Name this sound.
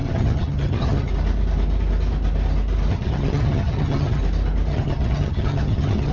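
car engine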